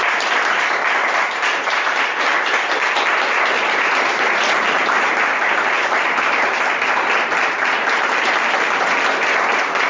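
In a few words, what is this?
audience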